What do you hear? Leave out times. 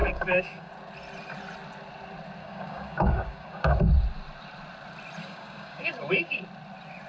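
Scattered knocks and bumps from handling a rod and landing net in a plastic fishing kayak, a few of them sharper, over a faint steady background.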